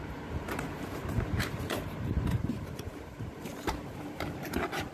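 A cardboard box lid being pulled open by hand: paper scraping and sliding, with a few sharp taps and knocks.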